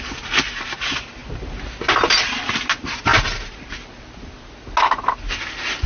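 Small metal screws clinking as they are handled and dropped into a removed glove box: scattered light clicks, one ringing clink about two and a half seconds in, a sharper click about five seconds in and a dull knock soon after.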